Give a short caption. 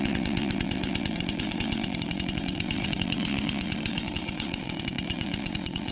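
Stihl MS 362 two-stroke chainsaw running steadily at idle.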